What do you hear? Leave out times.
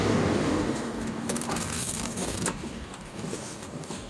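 Pocket knife slitting the plastic wrap and packing tape on a cardboard box, with crackling and scraping.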